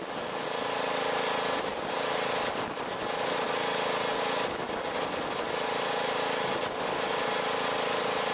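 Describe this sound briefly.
Farm tractor's diesel engine running steadily.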